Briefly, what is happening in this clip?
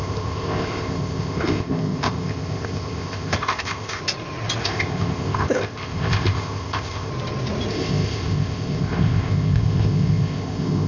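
A steady low mechanical rumble with a thin steady tone over it, and scattered light metallic clicks and taps as a steel chain sprocket is fitted onto a gear-reducer shaft and a wrench is put to it.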